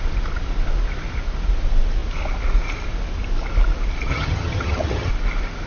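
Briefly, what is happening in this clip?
Canoe being paddled across calm water: paddle strokes swishing and dripping, with small knocks, over a steady low rumble.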